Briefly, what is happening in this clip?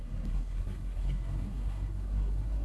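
Low engine and road rumble inside a moving car's cabin.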